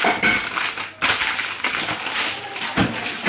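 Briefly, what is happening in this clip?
Clinks and knocks of a knife, plates and cutlery being handled on a kitchen counter during food preparation.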